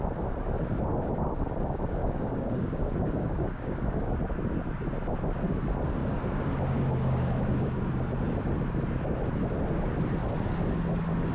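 Steady wind rushing over the camera microphone while riding a bicycle, with a faint low hum joining about halfway through.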